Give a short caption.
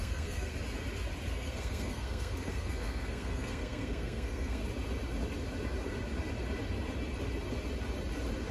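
Freight cars of a CSX freight train rolling past close by: a steady rumble of steel wheels on rail, with a faint high whine held through it.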